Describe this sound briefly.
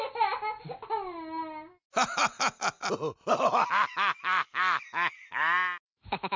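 High-pitched laughter in rapid repeated bursts, cut into separate stretches that stop and start abruptly.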